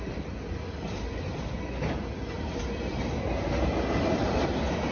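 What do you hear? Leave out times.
Freight cars of a passing train rolling by at speed: steady rail noise with wheels clacking over the joints and occasional sharp clanks.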